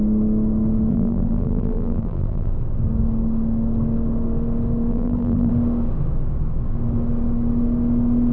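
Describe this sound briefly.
Car driving in traffic, heard from inside the cabin.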